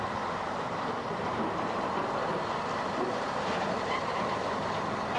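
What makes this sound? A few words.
vehicle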